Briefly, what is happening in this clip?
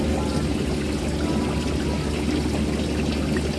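Water pouring and trickling steadily into a pond, over a low steady hum.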